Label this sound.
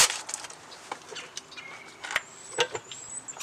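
handling noise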